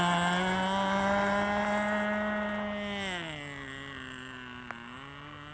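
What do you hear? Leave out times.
Leo .28 two-stroke glow engine of a Sky Baby RC model plane running at high revs with a buzzing whine.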